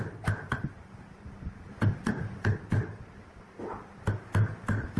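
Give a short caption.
A wood chisel being driven down into a wooden block to hollow out carved recesses.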